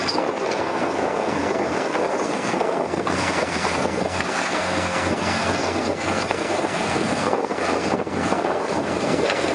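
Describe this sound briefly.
Komatsu PC210 hydraulic excavator's diesel engine running steadily under load as it digs, with other heavy earthmoving machinery working close by and scattered knocks and clanks.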